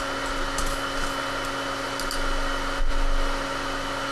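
A few faint clicks from a computer's mouse or keys being worked, over a steady electrical hum. There is one soft low thump about three seconds in.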